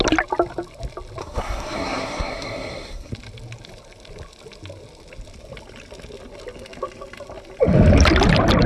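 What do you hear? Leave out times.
Underwater bubbling of a scuba diver's exhaled breath: long bursts of bubbles at two points, with quieter water noise in between.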